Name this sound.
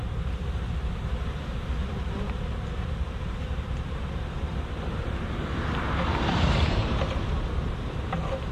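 bees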